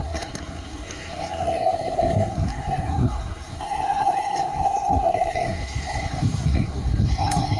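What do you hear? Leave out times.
Wind gusting on the microphone in irregular low rumbles, with scattered clicks.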